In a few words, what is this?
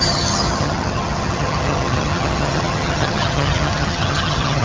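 freight train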